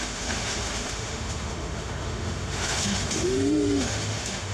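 Leaves and branches of a small tree rustling as a monkey moves among them, louder in two quick bursts about three seconds in. Just after the bursts comes one short, low coo that rises and falls.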